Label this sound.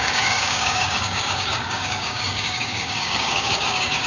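RC car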